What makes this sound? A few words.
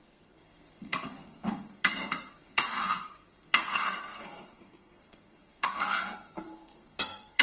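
spoon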